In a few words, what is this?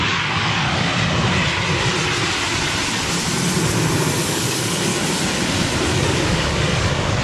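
jet aircraft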